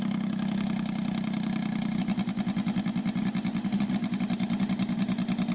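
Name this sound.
model aircraft engine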